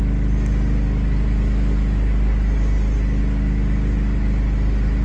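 A steady low mechanical hum that holds at one pitch and level throughout, with no footsteps or uniform snaps standing out above it.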